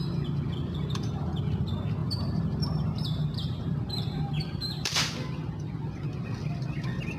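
A single sharp shot from an airgun rigged for fishing, fired down into the water about four and a half seconds in. Before it, birds chirp with many short falling notes, over a steady low rumble.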